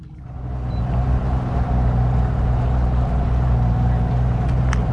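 Small fishing boat's motor running steadily as the boat travels, with wind and water noise; the sound rises in over the first second.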